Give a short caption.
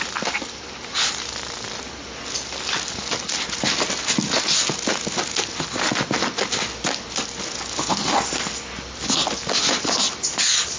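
A Miniature Pinscher pouncing on, pawing at and mouthing a cicada on carpet: irregular scuffs, taps and scratching noises that come and go in flurries.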